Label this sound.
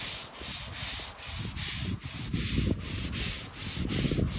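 scrub brush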